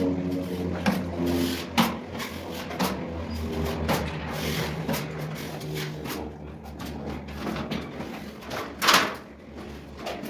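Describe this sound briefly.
Steel trowel scraping and tapping as drywall joint compound is worked, with scattered clicks and knocks.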